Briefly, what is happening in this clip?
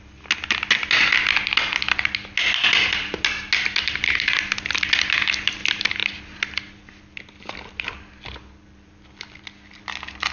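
Hands handling plastic candy packaging and small hard-plastic toys.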